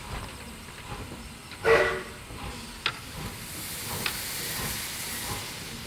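Miniature steam locomotive moving slowly off shed: a short whistle toot about one and a half seconds in, then steam hissing, with a couple of sharp metallic clicks.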